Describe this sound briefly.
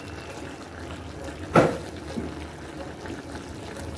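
Coconut-milk stew bubbling steadily as it simmers in a pot.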